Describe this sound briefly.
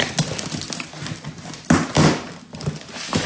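Cardboard parcel being opened by hand: the packing tape is cut and pulled away and the flaps are pushed open, in irregular scrapes and rustles with a few sharp, loud noises.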